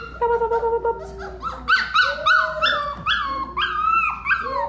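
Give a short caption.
Belgian Malinois puppies yipping and whining.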